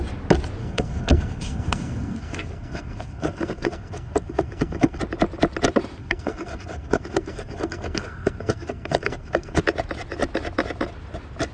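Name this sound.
wood carving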